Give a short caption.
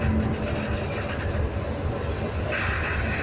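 Passenger coach rolling slowly through an automatic coach washing plant, with a steady low rumble.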